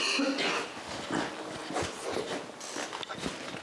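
A person coughing: a loud cough right at the start, followed by a few fainter short sounds.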